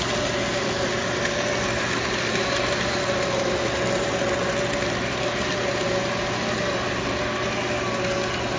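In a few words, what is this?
hum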